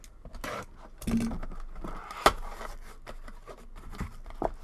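Trading card packs being opened and handled: crinkling and tearing of wrapper with scattered sharp clicks, the loudest about two and a half seconds in.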